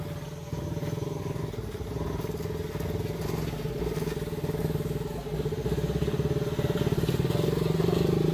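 Several motorcycles riding slowly through mud toward the listener, their engines running at low speed. The sound grows steadily louder as the lead bike comes close.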